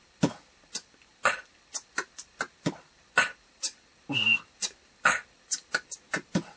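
Human beatbox pattern played slowly: sharp mouth-made kick, snare and hi-hat strokes. About four seconds in, a held whistle-like note sounds on a bass beat, which is the beatboxed samba whistle.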